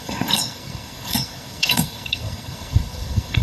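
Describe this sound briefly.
Machete blade chopping and knocking at a wooden pole, trimming it into a staff: about half a dozen sharp strikes at uneven intervals, several with a brief metallic ring, and a few duller thuds.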